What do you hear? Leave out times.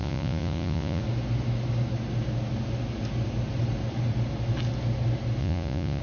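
ClimateMaster heat pump unit running with a steady low hum and a constant machine noise.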